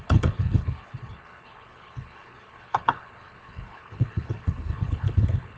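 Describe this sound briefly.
Typing on a computer keyboard in two quick runs.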